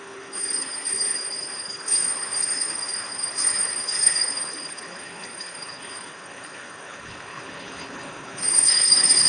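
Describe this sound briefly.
Altar bells rung at the elevation of the consecrated host, marking the consecration: two long bouts of high ringing.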